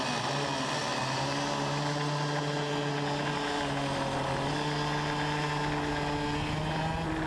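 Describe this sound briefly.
Yamaha KT100 100cc two-stroke kart engine with a Y-pipe exhaust, heard onboard at racing speed.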